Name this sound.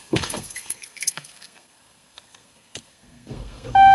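keys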